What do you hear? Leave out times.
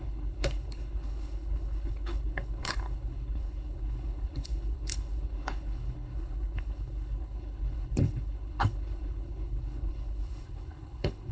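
Small sharp clicks, taps and scrapes of precision tools and parts inside an iPhone 14 Pro: a tri-wing screwdriver on tiny bracket screws, a plastic spudger unclipping the battery connector, and parts set down on a mat. The clicks are scattered and irregular.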